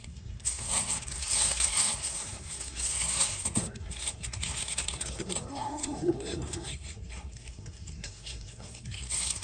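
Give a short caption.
Kitchen handling sounds: a knife slicing a red onion, onion rings set down on a foil-lined baking tray and the foil crinkling, with scattered sharp taps and knocks.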